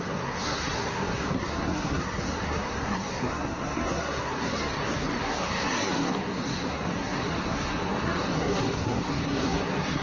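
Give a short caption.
Jet airliner engines, a loud, steady rumble with slight swells in level.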